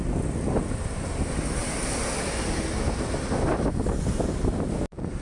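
Wind buffeting the microphone over the low rumble of a coach bus driving past, with road traffic behind it. The sound cuts out for an instant near the end.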